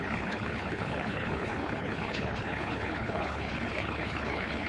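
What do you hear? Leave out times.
Railway locomotive running as it moves slowly past at close range: a steady low hum over a constant dense noise, holding the same level throughout.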